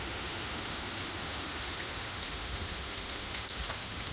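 Heavy rain of a thunderstorm pouring steadily, with a low rumble of strong wind on the microphone underneath. A few sharp ticks stand out, the loudest late on.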